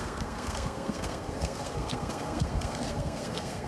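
Soft footsteps of people walking on hexagonal concrete paving tiles, a light tap about two to three times a second over a faint outdoor hush.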